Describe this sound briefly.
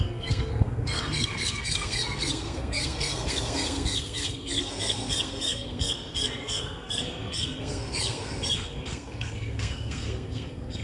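Small birds chirping in fast, repeated trilling runs, over a steady low rumble.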